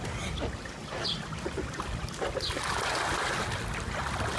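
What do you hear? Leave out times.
Pool water splashing and sloshing as a swimmer pushes off the wall and kicks and strokes through it.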